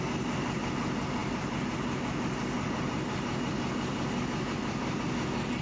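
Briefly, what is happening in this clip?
KTMB Class 24 Toshiba-built diesel-electric locomotive's engine running steadily.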